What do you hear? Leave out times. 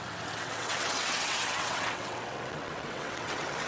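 Car engine running steadily at low revs, heard from inside the cabin over a wash of wet-road hiss.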